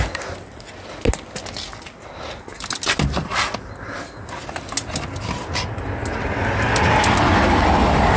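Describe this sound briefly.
Clicks and small rattles of an e-bike charger plug and cable being handled.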